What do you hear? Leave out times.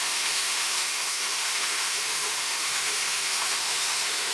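Battered chicken pieces deep-frying in hot oil, a steady, continuous sizzling hiss.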